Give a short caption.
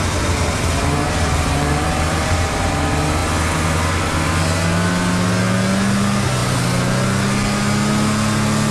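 Snowmobile engine running close by under way, accelerating.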